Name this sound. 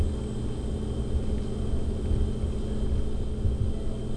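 cough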